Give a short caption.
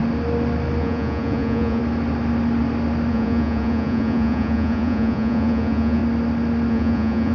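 Tracked hydraulic excavator.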